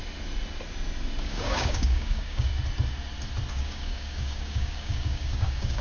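Scattered computer keyboard taps over a steady low rumble, with a brief rustle about two seconds in and a sharper click near the end.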